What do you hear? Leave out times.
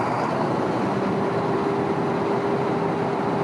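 1995 Mack RD688S dump truck's diesel engine running steadily, with a steady hum, while the hydraulic hoist raises the dump body.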